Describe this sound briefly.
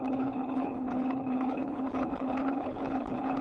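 Bicycle rolling on pavement, heard through a handlebar-mounted camera: a steady hum that rises slowly in pitch as the ride goes on.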